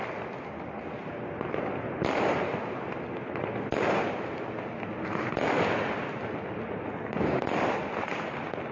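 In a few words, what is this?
fireworks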